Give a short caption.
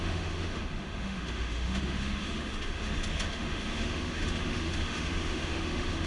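Truck engine running as the truck drives along a rough track, heard from the open back of the truck: a steady low hum whose note shifts a few times, with faint clicks and rattles.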